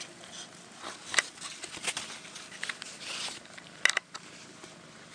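Handling noises: rustling with a few sharp clicks, the loudest about one and a half seconds in and again near four seconds, as things are handled while cat food is being readied.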